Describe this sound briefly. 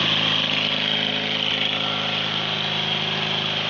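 Engine of an 18-horsepower Briggs & Stratton Craftsman lawn tractor running steadily as the tractor is driven through snow and mud, its level swelling and easing gently.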